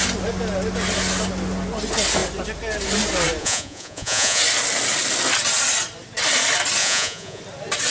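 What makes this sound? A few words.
shovel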